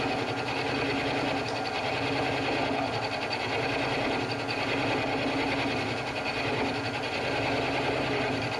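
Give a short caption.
Optimum D180x300 Vario mini lathe running with a cutter in its chuck, milling a metal workpiece held in a vertical milling slide: a steady motor whine mixed with the rough noise of the cut.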